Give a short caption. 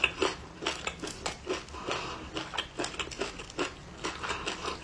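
Close-miked crackling and tearing of the red wax coating being peeled off a small round cheese: many faint, quick crackles and clicks.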